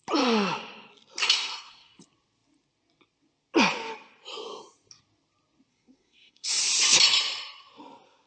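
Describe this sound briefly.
A man's hard exhales and grunts as he rows a heavy barbell.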